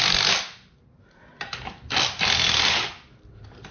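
Cordless impact gun hammering on the threaded rod of a coil-spring compressor, two short bursts about two seconds apart, backing the rod off to decompress the strut's coil spring.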